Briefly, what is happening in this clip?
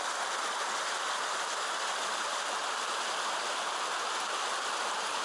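Shallow mountain stream running over a rocky bed: a steady, even rush of water.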